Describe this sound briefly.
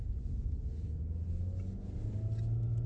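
A car driving, with steady low engine and road rumble.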